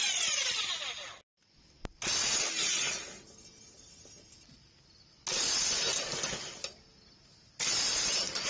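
Cordless drill with a socket turning a riding mower's blade bolt, in four bursts of about a second and a half each with short pauses between them. The socket and bolt rattle against the steel mower deck.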